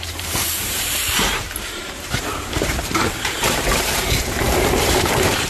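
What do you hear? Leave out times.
Rustling and scraping of a person shuffling and crawling over a dirt floor, clothing brushing against the earth.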